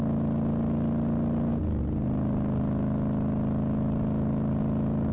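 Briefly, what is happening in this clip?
Triumph Scrambler 1200 XC's 1200 cc parallel-twin engine, heard raw from the rider's seat.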